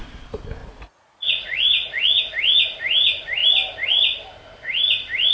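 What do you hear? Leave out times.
Broad-billed flycatcher calling: a run of six clear, upward-sweeping notes, a short pause.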